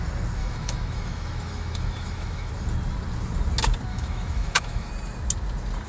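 Steady low road and engine rumble inside a moving car's cabin, with about five short sharp clicks scattered at uneven intervals.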